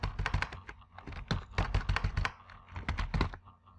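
Computer keyboard typing: quick bursts of keystrokes with short pauses between them.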